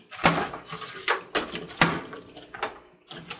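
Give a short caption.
Partly filled plastic water bottles flipped one after another and landing on a glass tabletop.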